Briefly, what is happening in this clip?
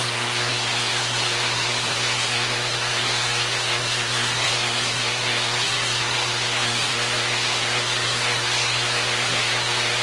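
Steady rain pattering on a porch roof, an even hiss with a few faint drop ticks, over a steady low rumble.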